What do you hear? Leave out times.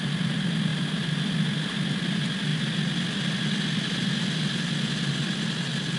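Steady buzzing of a swarm of dwarf honey bees (ong ruồi, Apis florea) around their disturbed nest.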